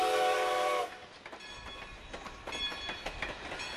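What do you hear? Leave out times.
Strasburg Railroad #90's steam whistle, on a Baldwin 2-10-0 steam locomotive, sounding four blasts in a long, long, short, long pattern: the grade-crossing signal. Each blast is a chord of several tones. After the last blast the locomotive and its coaches roll past, the wheels clicking over the rail joints.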